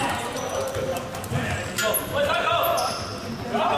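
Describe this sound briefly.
Basketball being dribbled on a hardwood sports-hall floor during play, its bounces echoing in the large hall, with players' voices calling out.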